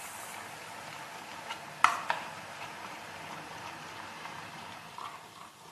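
Boondi batter dripping through a perforated steel ladle into hot oil, the oil sizzling and bubbling steadily as the gram-flour drops fry. About two seconds in, a sharp metal clink of steel ladle on ladle rings briefly, with a lighter second clink just after.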